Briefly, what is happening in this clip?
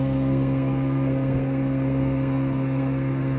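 Fishing boat's engine running at a steady speed, an even hum over the rush of water past the hull.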